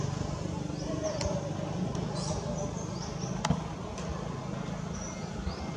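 Insects chirping outdoors in short, high, rising notes that repeat irregularly over a low background rumble, with a single sharp click about three seconds in.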